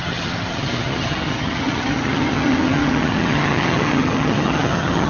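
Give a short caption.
Sugar cane harvester and haul-out tractor running under load while the harvester cuts cane and its elevator loads the bin alongside. A steady diesel hum with a higher engine tone that rises slightly, over a rushing, churning noise, growing louder as the machines come closer.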